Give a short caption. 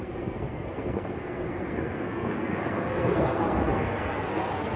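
A road vehicle passing on the bridge.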